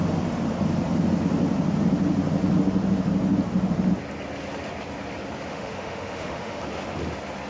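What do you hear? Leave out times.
Hummer H1 engine running as the truck drives off-road, under a steady rushing hiss.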